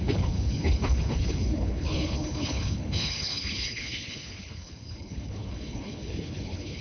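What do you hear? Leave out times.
Norfolk Southern freight train's enclosed autorack cars rolling past: a steady low rumble of steel wheels on the rails.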